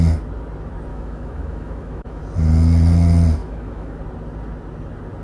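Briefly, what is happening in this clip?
A sleeping woman snoring.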